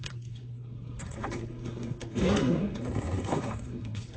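Small clicks and rustles of hands handling gear at a shooting bench, over a steady low hum. A louder muffled thump with rustling comes about two and a half seconds in, and a sharp click follows a second later.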